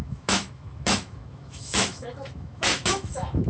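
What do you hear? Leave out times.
Boxing gloves smacking against focus mitts in a string of sharp slaps: about ten punches, singles and quick two- and three-punch combinations.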